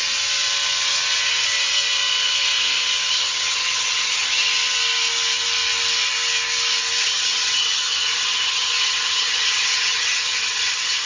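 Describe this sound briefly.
Handheld hair dryer running steadily, a loud rush of air with a steady motor whine.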